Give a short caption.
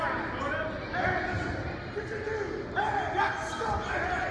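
Voices calling out in a large, echoing gym hall over scattered low thuds.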